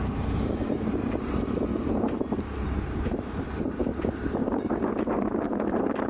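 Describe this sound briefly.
Motor scooter running as it rides along a street, with wind buffeting the microphone.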